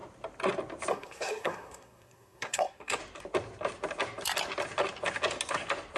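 Light clicks and taps of handling work inside a metal breaker panel while an AFCI breaker's pigtail neutral is fastened to the neutral bar. The clicks are sparse at first and come thick and fast from about two and a half seconds in, with a brief squeak about two and a half seconds in.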